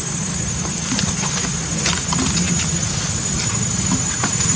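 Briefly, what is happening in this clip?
A steady, high-pitched chorus of insects, several tones sounding at once.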